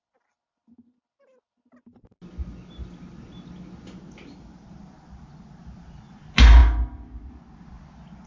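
One sudden loud knock about six and a half seconds in, heaviest in the low end and dying away within half a second, over faint shop background noise that comes in about two and a half seconds in.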